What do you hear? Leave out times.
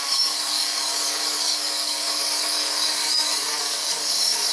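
Handheld circular saw running and cutting along a thick wooden slab: a steady motor tone under the rasp of the blade through the wood, with brief louder moments here and there.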